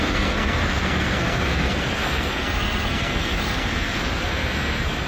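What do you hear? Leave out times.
City street traffic in heavy rain: a steady hiss of rain and passing cars, with car horns tooting repeatedly.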